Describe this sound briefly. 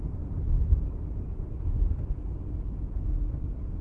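Road noise inside a moving car's cabin: a steady low rumble of tyres and engine that swells and eases a little.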